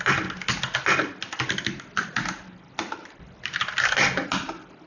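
Typing on a mechanical keyboard with brown switches about an arm's length from the microphone, picked up through a Bluetooth headset's microphone. Irregular runs of key clicks stop about four and a half seconds in.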